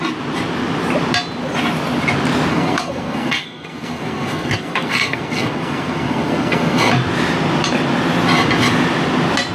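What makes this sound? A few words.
tire iron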